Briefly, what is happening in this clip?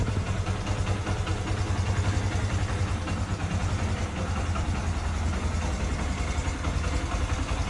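Yamaha YBR 125's air-cooled single-cylinder four-stroke engine idling steadily, fed from a newly fitted homemade fiberglass fuel tank.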